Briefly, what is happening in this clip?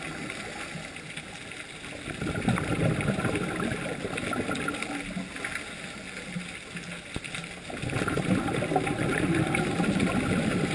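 Muffled underwater water noise heard through a camera's waterproof housing.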